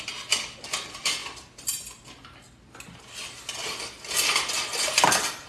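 Metal kitchen utensils clattering and rattling against each other as they are rummaged through in a utensil drawer and holder, with a louder clank about five seconds in.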